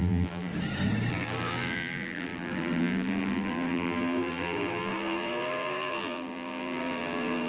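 Cammed LS V8 in a Tahoe (Stage 4 cam) pulling at full throttle down a drag strip, heard from inside the cab. The engine note climbs steadily, drops sharply at an upshift about five and a half seconds in, then climbs again in the next gear.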